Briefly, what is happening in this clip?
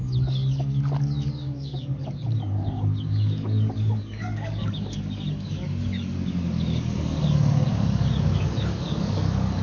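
Chickens feeding: hens clucking and chicks cheeping rapidly in quick high peeps. In the last part pigs grunt and squeal loudly in irregular bursts.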